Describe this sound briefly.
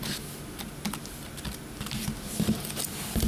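Scattered light taps, clicks and rustles of paper and cardstock pieces being handled and pressed down onto a card, with a few sharper knocks on the work surface.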